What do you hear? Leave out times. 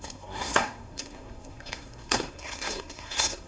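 Close-miked eating sounds.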